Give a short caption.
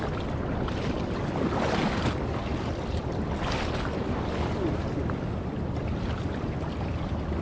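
Wind buffeting the microphone over water washing along a kayak's hull as it is paddled.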